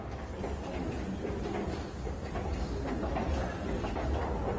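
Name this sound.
subway train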